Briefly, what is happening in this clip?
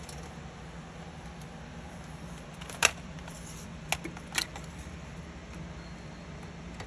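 Power drill-driver driving a hinge screw into a refrigerator's bottom door hinge.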